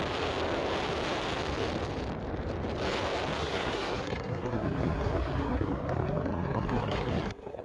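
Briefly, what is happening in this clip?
Wind buffeting the microphone, a dense rushing noise, with a vehicle running underneath.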